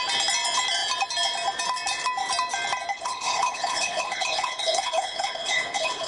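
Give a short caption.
Several cowbells worn by a herd of Galloway cattle, clanking and jangling irregularly and without a break as the animals walk.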